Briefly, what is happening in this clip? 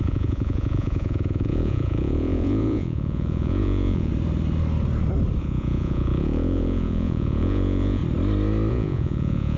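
Dirt bike engine heard close up from the bike itself, revving up and down again and again as the rider rolls on and off the throttle along a trail.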